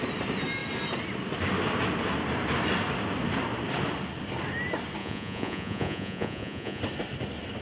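Hazara Express passenger train running, heard from inside the coach: a steady rumble with regular clicking of the wheels over rail joints, and a brief high squeal about half a second in.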